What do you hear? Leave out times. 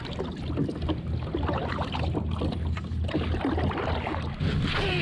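Kayak paddling: a short one-handed paddle dipping and splashing, with small scattered knocks.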